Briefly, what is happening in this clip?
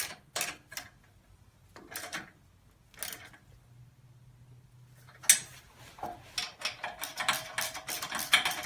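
Socket ratchet wrench clicking in quick runs as the muffler flange bolts are tightened down onto the exhaust manifold.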